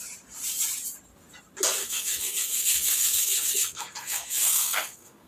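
A whiteboard eraser wiped across a whiteboard in three rubbing strokes: a short one near the start, then a long one of about two seconds, then one more of about a second.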